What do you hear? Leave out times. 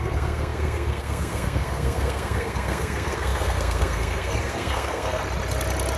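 Iseki TS3910 tractor's diesel engine running steadily while it hauls sacks of paddy.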